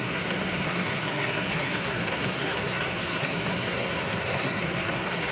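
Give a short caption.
VST Mitsubishi 27 hp compact tractor's diesel engine running steadily under load while driving a rear rotavator through the soil.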